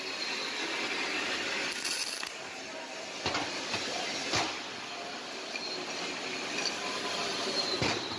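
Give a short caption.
Steady machinery hum of a steel fabrication hall, with three sharp metallic clinks as welded steel parts are handled.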